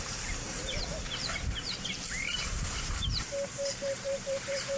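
Wild birds calling: a scatter of short, high, downward chirps, then from about three and a half seconds in a quick, even run of about nine low piping notes. A low rumble sits under the first part and stops about three and a half seconds in.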